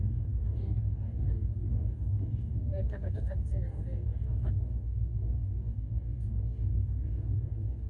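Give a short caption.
Passenger train running, heard from inside an Indian Railways coach: a loud, steady low rumble throughout.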